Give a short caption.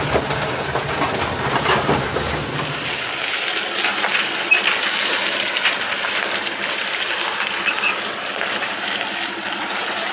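Old ZIL-164 dump truck's inline-six petrol engine running as the truck drives over rough, rutted ground.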